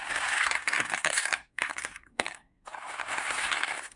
Sound effects > Objects / House appliances
GAMEBoard Handling Jigsaw Puzzle Pieces in a box
Handling jigsaw puzzle pieces in a cardboard box recorded with a H4n in stereo.